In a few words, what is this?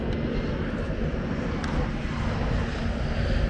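airplane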